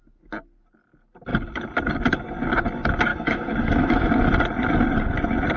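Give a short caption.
Alternator-converted electric go-kart running across grass, its motor giving a steady whine over rattling knocks from the frame.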